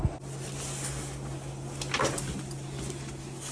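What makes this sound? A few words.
clothing handling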